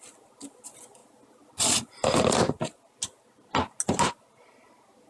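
Hard white PVC pipe pieces and fittings being handled and pressed together on a workbench: a few short bursts of scraping and clattering with sharp knocks, the loudest a rattling scrape between one and a half and two and a half seconds in.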